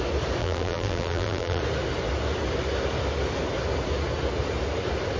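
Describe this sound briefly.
Freight train of tank wagons rolling past close by: a steady, loud rumble of wagon wheels on the rails.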